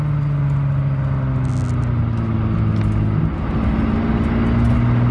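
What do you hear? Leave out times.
Naturally aspirated 3.0 L V6 (VG30DE) of a 1991 Nissan 300ZX, heard from inside the car under hard acceleration.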